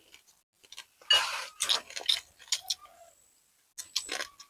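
Wooden chopsticks scraping and clicking against ceramic rice bowls as rice is eaten: a short scrape about a second in, then a scatter of faint, irregular clicks.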